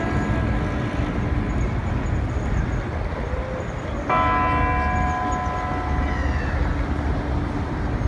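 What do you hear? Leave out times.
Royal Palace tower bell tolling slowly.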